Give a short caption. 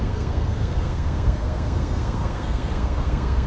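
Steady city street noise: a low rumble of road traffic.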